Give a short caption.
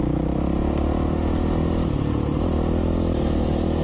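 Honda CRF250X single-cylinder four-stroke dirt bike engine running under way, its pitch rising and falling over and over as the throttle opens and closes and gears change.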